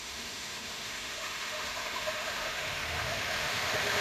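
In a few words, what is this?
water tap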